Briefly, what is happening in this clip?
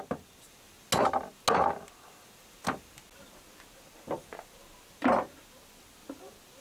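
Cleaver chopping through lamb ribs on a wooden chopping board.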